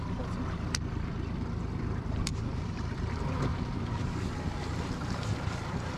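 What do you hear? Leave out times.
Motorboat engine running under way, with water and wind noise.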